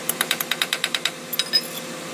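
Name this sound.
machine hum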